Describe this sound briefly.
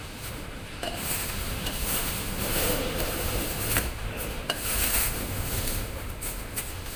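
Coarse white breadcrumbs (panko) rustling and crunching as a hand scoops and presses them over an egg-coated chicken fillet in a glass bowl, coating it for chicken katsu. A few light clinks of tongs and fingers against the glass.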